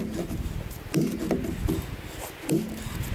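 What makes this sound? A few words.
axe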